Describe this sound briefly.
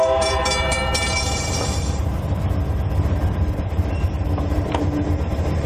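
Diesel freight locomotive's air horn sounding several blasts: a short one.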